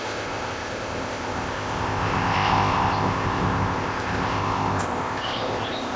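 Outdoor background: a low rumble that swells about one and a half seconds in and fades again, like a distant vehicle passing, with a few faint, short, high bird chirps.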